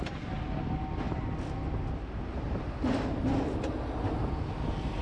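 Hong Kong double-decker electric tram running along street track, heard from the driver's cab: a steady low rumble of the motors and wheels on the rails with a thin steady whine. A few sharp clicks come through, several close together about three seconds in.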